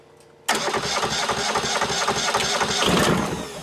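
Kubota Z482 two-cylinder diesel cranking over loudly on its electric starter, starting suddenly a little under a second in and pulsing evenly for about three seconds before the starter lets go and winds down with a falling whine. It is being turned over with the bleed valve open to purge air still left in the fuel system.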